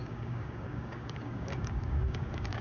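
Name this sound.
snack bag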